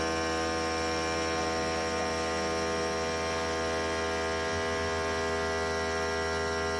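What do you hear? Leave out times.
CNC countertop machine running, its spindle and water-cooled cutter working around the edge of a round sink cutout in the slab. A steady hum made of many steady tones, even in level throughout.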